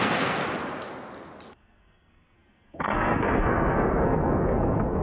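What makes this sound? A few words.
shotgun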